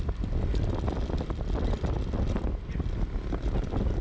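Wind buffeting the microphone of a motor scooter riding along a road, a loud, uneven low rumble, with the scooter's running and road noise underneath.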